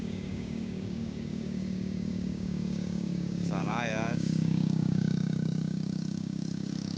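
Motorcycle engine running on the road, growing louder to a peak about four and a half seconds in and then easing off as it passes. A short wavering call, like a voice, is heard briefly about three and a half seconds in.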